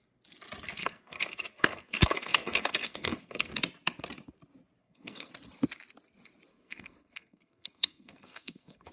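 Wooden toy trains clattering and knocking on wooden track as they are handled, with a long dense run of clicks and knocks early on, scattered clicks after, and a brief rustle near the end.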